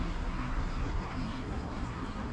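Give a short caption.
Steady city traffic and street noise with a heavy low rumble, heard while cycling along a sidewalk beside the road.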